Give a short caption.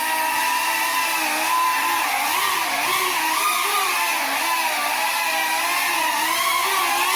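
Small ducted FPV quadcopter flying, its motors whining in several high tones that waver up and down with the throttle.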